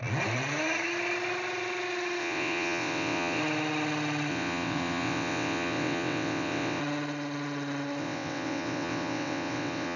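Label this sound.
electric drill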